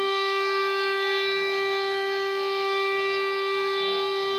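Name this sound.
alert siren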